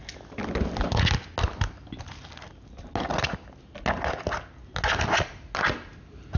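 Raw ground chicken being pulled by hand out of a plastic packaging tray into a plastic mixing bowl: a run of short, irregular rustles and scrapes of the plastic tray against the bowl.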